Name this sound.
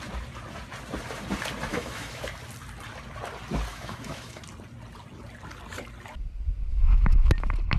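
dog splashing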